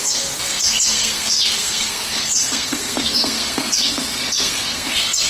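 Jungle ambience: about ten short, high chirps, each a quick downward sweep in pitch, repeating irregularly over a steady background hiss of forest noise.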